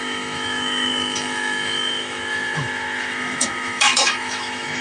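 Steady hum, with sharp metal clinks of a steel spoon against aluminium cooking pots: two close together about three and a half seconds in and one more near the end.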